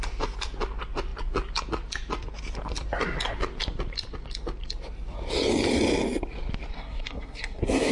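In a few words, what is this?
eating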